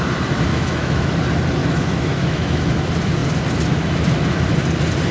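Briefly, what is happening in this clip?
Steady road and engine noise heard from inside a vehicle travelling at highway speed: a constant low rumble with tyre and wind hiss over it.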